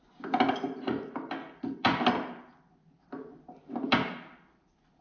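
Metal clunks, clicks and rattles of a power steering pump and its mounting bracket being handled and unbolted on a steel workbench, with the sharpest knocks about two seconds and about four seconds in.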